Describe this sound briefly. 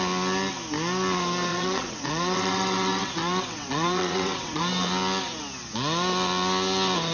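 Two-stroke brushcutter with a nylon-cord head cutting grass.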